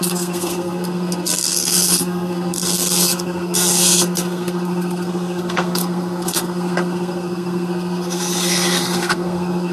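A comb tool scraped across paper through wet wheat-starch paste and acrylic paint, four short scraping strokes, with a few light clicks in between. A steady low hum sits underneath.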